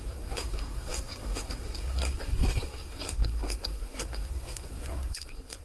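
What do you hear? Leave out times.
Close-miked eating sounds: chewing and biting mouthfuls of mansaf rice with yogurt-sauced lamb, with crisp crunches of fresh cucumber and the wet squish of fingers pressing rice into balls.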